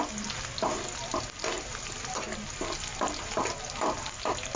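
Metal spoon clinking and scraping against a metal wok while pork and chopped garlic are stirred in hot oil. Irregular sharp clinks, several a second, sound over a steady frying sizzle.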